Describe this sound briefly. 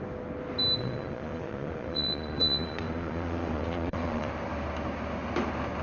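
Touch-control panel of a glass-panel bathroom heater beeping as a finger taps its buttons: short, identical high beeps in quick runs of several, three runs in all, over a steady hum.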